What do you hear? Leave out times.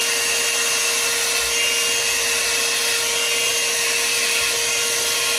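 Handheld hair dryer running steadily: rushing air with a steady whine, blowing wet acrylic paint across a canvas.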